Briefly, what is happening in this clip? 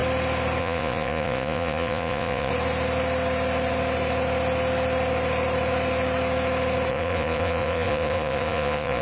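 An engine driving a tubewell pump runs at a steady speed with a constant hum, while water gushes from the discharge pipe.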